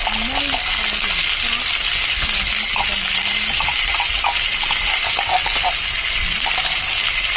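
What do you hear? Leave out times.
Sliced hot dogs and ground meat sizzling in a wok, a steady frying hiss.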